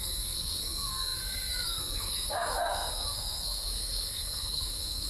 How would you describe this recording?
Cicadas, Dogs barking, Frogs, The sound of the Birds, Miaow, Sony PCM D50 + Soundman OKM II